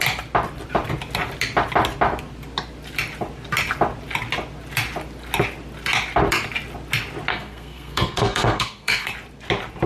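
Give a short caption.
A metal hand potato masher mashing boiled potatoes in a saucepan, knocking against the bottom and sides of the pot in quick repeated clacks with a couple of short pauses.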